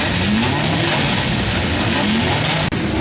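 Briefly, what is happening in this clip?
Racing car engines revving, their notes rising in pitch again and again and overlapping as several cars accelerate.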